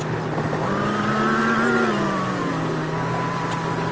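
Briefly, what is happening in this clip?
Mercury Black Max 175 hp V6 two-stroke outboard running steadily at low cruising speed.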